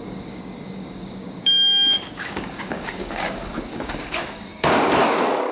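A shot timer gives its start beep. About three seconds later a Glock 17 9mm pistol fires two quick shots, drawn from the holster, and the shots echo and fade in the indoor range.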